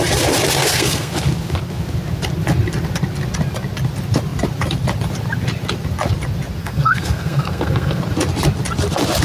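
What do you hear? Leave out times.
Grey francolins dust-bathing in dry soil.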